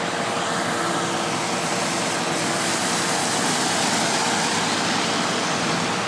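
Road traffic noise: a vehicle's tyres hissing on wet pavement as it passes, swelling about three and a half seconds in and easing off, over a steady hum.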